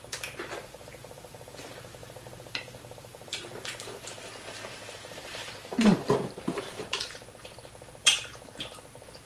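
Close-miked eating sounds: chewing fried croaker fish, with wet lip smacks and fingers sucked clean. Scattered small clicks and crackles, a denser run of chewing about six seconds in, and a sharp click a little after eight seconds.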